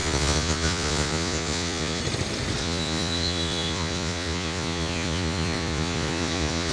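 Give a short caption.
Road traffic: motor scooters, auto-rickshaws and cars driving past with their engines running.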